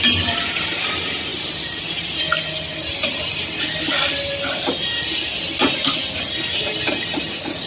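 Grated taro shreds frying in hot mustard oil in a kadhai: a steady sizzle. A slotted spoon clicks against the pan a few times, the loudest about six seconds in.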